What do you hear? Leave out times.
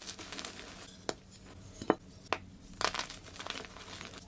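White gym chalk crumbled and crushed by hand, blocks pressed apart and loose powder squeezed between the fingers: irregular dry crunches and crackles, some sharp snaps standing out.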